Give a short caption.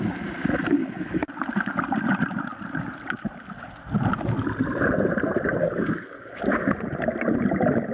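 Water sloshing and gurgling around a hand-held action camera during an ocean swim, the sound surging unevenly as the camera moves through and under the surface with the swimming strokes.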